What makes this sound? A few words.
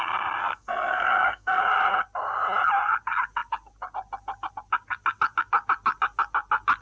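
bird imitation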